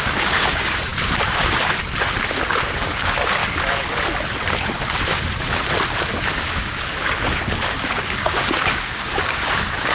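Water rushing and splashing steadily along the hull of a 1981 Banshee sailing dinghy under way, with wind buffeting the microphone as a low rumble.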